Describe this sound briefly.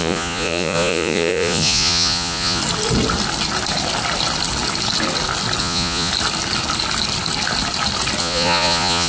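Catfish curry simmering in a pan, a steady bubbling with small pops.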